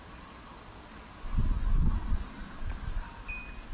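Low rumbling of wind on the phone's microphone, rising suddenly about one and a half seconds in and easing off after about a second. A short high beep sounds near the end.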